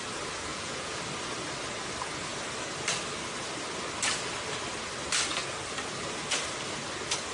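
Steady rush of a shallow stream, with five sharp splashes about a second apart in the second half as a woven bamboo basket trap is pushed into the water along the bank.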